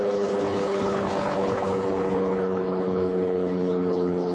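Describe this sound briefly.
Electromechanical rotor siren running down after its test tone: its wail falls slowly and smoothly in pitch.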